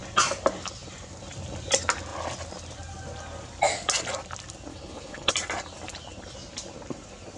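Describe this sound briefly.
A metal spoon knocks and scrapes against the side of an aluminium cooking pot while soup is stirred.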